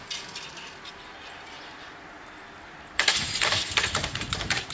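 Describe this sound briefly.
Railway level-crossing barriers lowering: a faint steady motor hum with scattered clicks.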